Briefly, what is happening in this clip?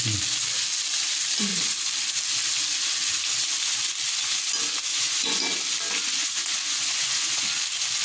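Turkey meat and onions sizzling steadily in hot oil in an iron karahi, stirred with a spatula.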